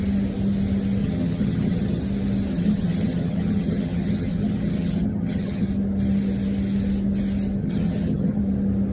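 Aeropro A608 gravity-feed air spray gun hissing steadily as it sprays paint, with a steady low hum underneath. The hiss cuts out briefly a few times in the second half.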